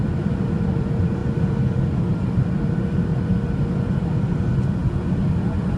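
Steady cabin noise inside a Boeing 737-700 on its approach: the drone of its CFM56-7B turbofan engines and the rush of air past the fuselage, a low rumble with a few faint steady tones above it.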